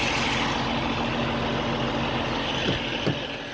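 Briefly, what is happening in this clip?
A heavy truck's diesel engine idling steadily.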